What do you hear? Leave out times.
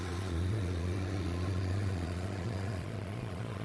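Diesel engines of heavy cargo trucks running as they drive past close by, one after another, a steady low engine drone that shifts in pitch as each truck goes by.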